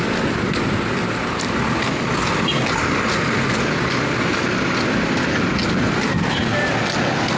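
Steady city street noise, mostly distant traffic.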